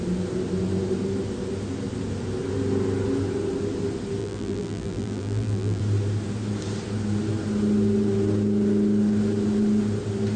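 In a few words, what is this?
hum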